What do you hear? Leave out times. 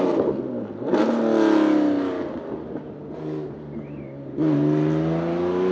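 Historic race-car engines at full throttle, led by the air-cooled flat-six of a Porsche 911 race car. Its note falls away as it passes.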